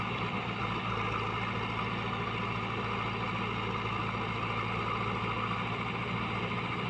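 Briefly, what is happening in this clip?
Diesel engines of a JCB 3DX backhoe loader and a Mahindra 475 DI tractor running steadily while the backhoe arm works.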